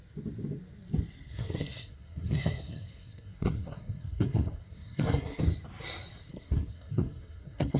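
Fireworks going off out of frame: an irregular string of pops and thumps, several a second at times, with short hissing bursts about two seconds in, around five and a half seconds in and at the end.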